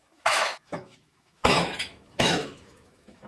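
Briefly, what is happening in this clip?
A length of timber striking a cold 12 mm steel rebar knot clamped in a bench vise, about ten blows at uneven intervals, the steel clattering and ringing briefly after each, knocking the rebar bends down into shape.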